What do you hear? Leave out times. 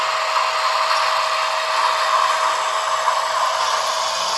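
ESU sound decoder in a Märklin H0 Krokodil Ce 6/8 model electric locomotive playing its driving sound while the model runs along the track: a steady electric whine over a rushing noise of motor and rolling wheels.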